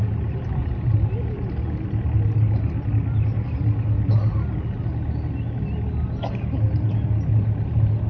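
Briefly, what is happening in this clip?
An engine runs with a steady, low, slightly throbbing rumble, with a few faint high chirps and clicks over it.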